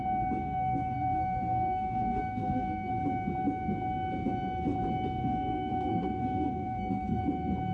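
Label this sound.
level crossing alarm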